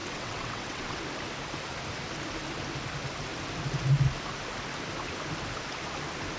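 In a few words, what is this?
turkey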